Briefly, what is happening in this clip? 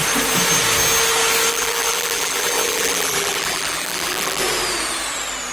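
An electric motor machine running steadily with a whine.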